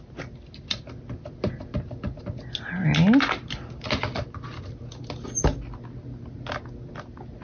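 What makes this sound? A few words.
ink pad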